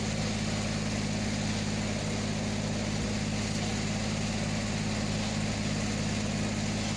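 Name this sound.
engine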